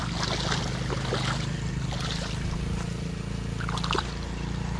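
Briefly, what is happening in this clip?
A hooked fish splashing and flopping in shallow water at the bank, heard as scattered short splashes over a steady low rumble.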